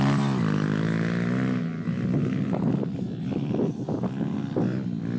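Demon X 125 pit bike's 125cc single-cylinder engine revving up at the start, holding a steady note, then running unevenly with sharp crackling pops from about one and a half seconds in.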